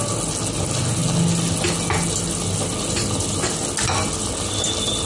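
Tomato purée simmering in a pressure cooker pan, a steady soft bubbling sizzle, with a few sharp clicks, the loudest a little past three and a half seconds in.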